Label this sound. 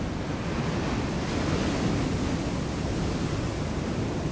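ocean waves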